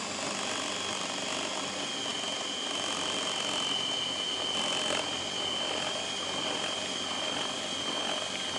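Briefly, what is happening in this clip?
Electric food processor mincing raw chicken meat to a paste.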